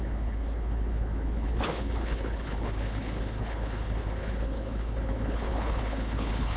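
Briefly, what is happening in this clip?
New Holland mini excavator's diesel engine running steadily as its bucket works in the stream, with scattered sharp knocks of the bucket against stones and dam debris. Stream water splashes and flows underneath.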